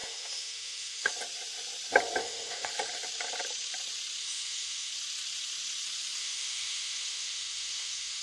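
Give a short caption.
Steady hiss of road and wind noise on a bike-mounted camera.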